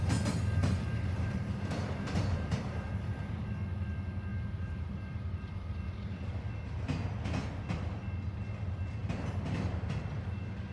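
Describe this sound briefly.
Freight train of autorack cars rolling past behind a diesel locomotive: a steady low rumble with irregular wheel clacks over rail joints.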